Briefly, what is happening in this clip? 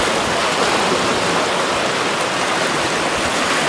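Small sea waves washing and lapping among shoreline rocks.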